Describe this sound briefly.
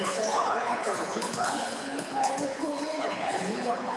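Pickleball paddles striking plastic balls, many sharp pops from several courts at once, echoing in a large gym hall over the chatter of players' voices.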